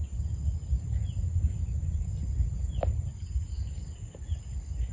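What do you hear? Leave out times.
Open-field ambience: a steady, high-pitched insect trill runs throughout, with scattered short bird chirps and a low wind rumble.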